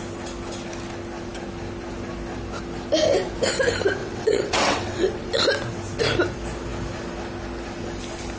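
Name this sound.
human voice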